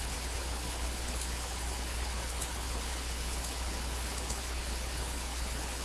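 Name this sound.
computer mouse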